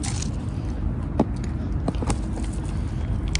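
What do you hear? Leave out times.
Several cats eating dry cat food from a plate.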